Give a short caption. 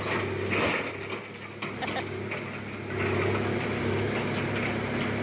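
Diesel engine of a tracked excavator fitted with an orange-peel grapple running under load, its loudness swelling and easing as it works. Now and then metal crunches and clanks as the grapple tears apart and drops pieces of a truck body and chassis.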